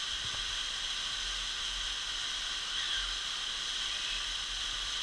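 Waterfall rushing steadily into a canyon pool: an even hiss with a low rumble underneath.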